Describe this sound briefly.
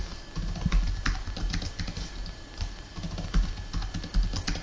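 Typing on a computer keyboard: short runs of quick, irregular key clicks.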